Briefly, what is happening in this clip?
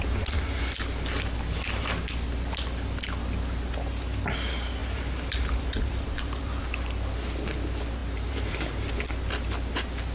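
Close-miked chewing of a hamburger.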